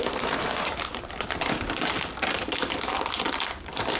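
Crinkling and rustling of a plastic candy wrapper and paper being handled, a dense run of quick crackles.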